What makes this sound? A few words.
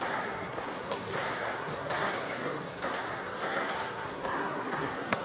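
table tennis ball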